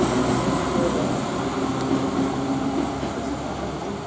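Class 172 Turbostar diesel multiple unit departing, its underfloor diesel engines running under power with a steady low hum and rumble that slowly fades.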